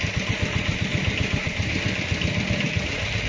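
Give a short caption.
Diesel engines driving irrigation water pumps, running steadily with a rapid even beat.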